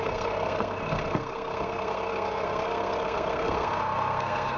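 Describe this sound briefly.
Hantop portable goat milking machine's electric vacuum pump running with a steady hum while it milks.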